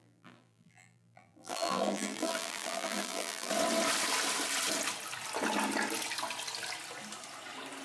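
Crane Plumbing Rexmont toilet flushing. A few faint clicks come first. About one and a half seconds in, water rushes suddenly and loudly down the bowl, then eases off into a steadier, quieter run of water near the end.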